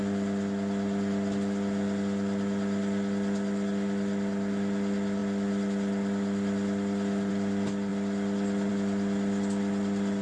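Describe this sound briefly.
Round-column mill-drill motor running with an end mill cutting steel.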